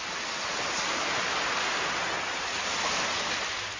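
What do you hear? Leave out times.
Surf washing up on a sandy beach, a rushing hiss that swells and falls back several times as waves run in and recede.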